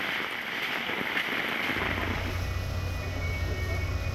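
Heavy rain hissing for about two seconds, then an abrupt change to a steady low rumble of idling vehicles, with a faint high steady tone partway through.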